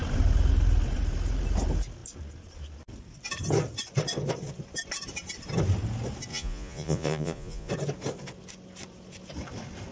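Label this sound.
arc welding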